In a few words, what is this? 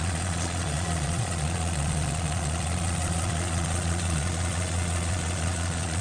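pickup engine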